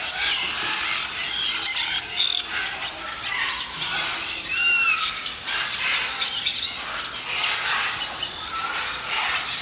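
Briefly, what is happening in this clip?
A group of black-headed caiques squealing and screeching over one another without a break: many high-pitched calls overlapping.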